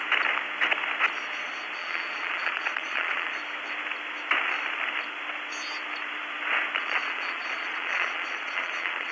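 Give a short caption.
Open radio channel between transmissions: a steady, narrow-band hiss with a low hum underneath, broken by occasional crackles and clicks.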